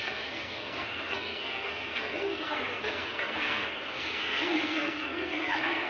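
Indistinct, distant voices over a steady background hiss.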